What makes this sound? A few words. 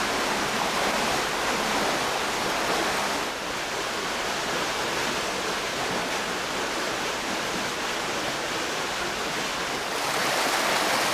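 fountain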